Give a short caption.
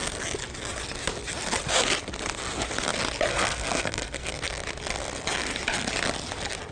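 Latex modelling balloons rubbing and crinkling as they are handled and twisted in the hands, with a few sharp clicks.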